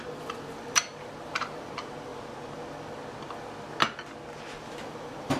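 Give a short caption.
Plastic hand-held lime squeezer clicking and clacking as it is opened, loaded with lime halves and squeezed over a bowl: a handful of sharp knocks.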